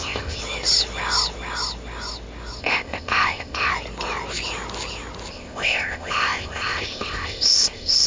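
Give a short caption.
A voice speaking lines of dialogue in a whisper.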